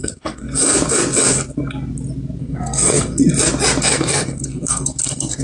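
Close-up eating sounds: a person chewing seafood, with mouth noises in a few short crackly bursts, about a second in and again around three and five seconds.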